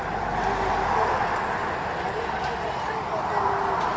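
Steady outdoor street ambience of road traffic, with snatches of passers-by talking.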